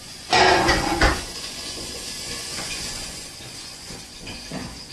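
Kitchenware clattering: a sharp knock with a short ring about half a second in, a lighter knock just after, then faint handling noise.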